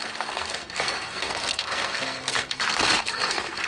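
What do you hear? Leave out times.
Crabs being washed by hand in a steel basin of water: steady splashing and sloshing.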